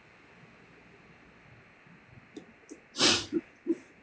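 A short, sharp burst of breath from a person about three seconds in, after a stretch of faint hiss.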